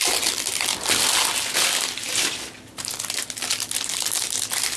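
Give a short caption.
Foil wrappers of Panini Mosaic Fast Break basketball card packs crinkling and tearing as they are handled and ripped open, in irregular bursts.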